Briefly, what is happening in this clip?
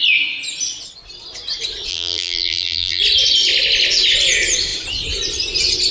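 Dense chorus of songbirds chirping continuously.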